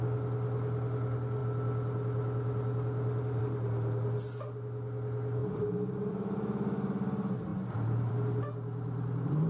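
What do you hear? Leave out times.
A 1989 Pierce Arrow fire engine's diesel engine running steadily at idle.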